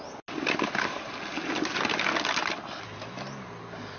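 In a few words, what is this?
birds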